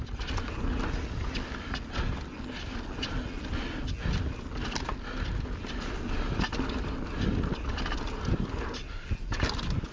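2019 Pivot Firebird 29 mountain bike ridden down a rocky dirt trail: knobby tyres crunching over dirt and stones, with frequent rattles and knocks from the bike jolting over rocks, over a steady low rumble.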